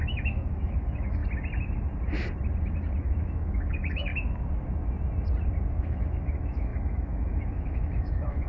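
Birds chirping in short clusters every few seconds over a steady low rumble, with one sharp click about two seconds in.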